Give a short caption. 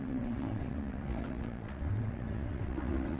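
Interior of a moving TTC Flexity Outlook streetcar: a steady low rumble of the car running along the track, with a faint steady hum.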